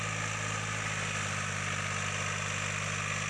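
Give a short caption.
Kubota L2402DT compact tractor's diesel engine running as the tractor drives along.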